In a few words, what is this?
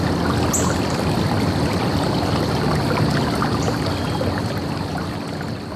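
room tone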